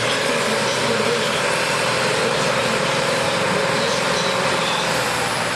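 A tractor-pulling tractor's engine running loud and steady, its pitch holding level.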